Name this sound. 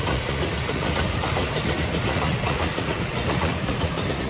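train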